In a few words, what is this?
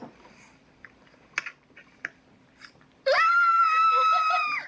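scream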